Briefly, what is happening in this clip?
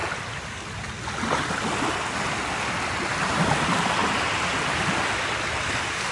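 Small waves washing onto a sandy beach.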